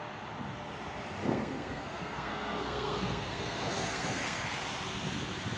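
SNCB 'Break' electric multiple unit pulling away and approaching, its motors and wheels on the rails growing steadily louder as it nears. A single thump comes about a second in.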